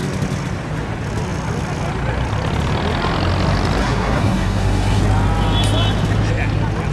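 Street ambience: indistinct crowd chatter over a low motor-vehicle engine rumble, which grows louder through the middle and eases near the end.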